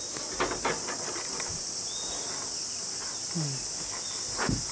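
A steady high-pitched insect chorus, with a few short knocks of handling on the wooden deck: two just after the start and a louder one near the end.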